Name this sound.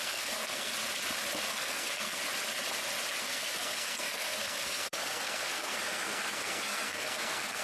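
waterfall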